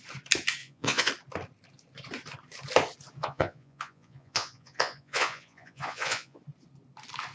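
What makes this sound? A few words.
foil wrapper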